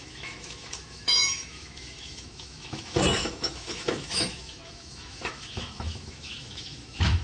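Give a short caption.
Metal tools and a wheel being handled on a tiled floor during a tyre change.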